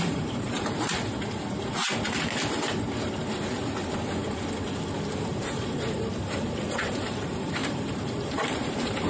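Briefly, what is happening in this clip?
A pet skunk scrabbling about in a box after crickets.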